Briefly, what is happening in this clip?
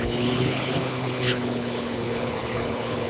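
Bissell Helix Turbo vacuum running with its crevice tool on a shag rug: a steady motor hum and high whine.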